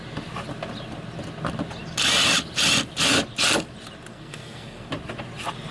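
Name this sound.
cordless driver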